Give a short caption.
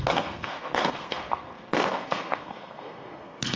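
Fireworks display: aerial shells bursting in sharp bangs at irregular intervals, about twenty in all, several trailing off in an echo.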